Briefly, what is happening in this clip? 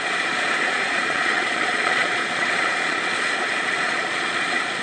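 Steady running noise of a motorboat under way: the engine drones evenly while the bow wave rushes and splashes along the hull.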